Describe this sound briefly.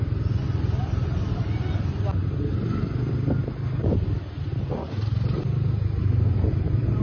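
Small engine of a ride car running steadily under way, a low hum that holds throughout, with short dips and surges as the car is steered along the track.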